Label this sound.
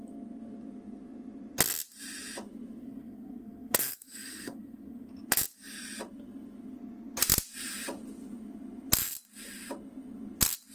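gas torch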